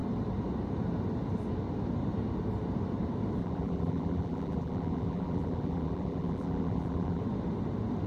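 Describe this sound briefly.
Steady cabin noise inside a Boeing 737 MAX on approach: its CFM LEAP-1B engines and the airflow past the fuselage make an even, low rumble that does not change.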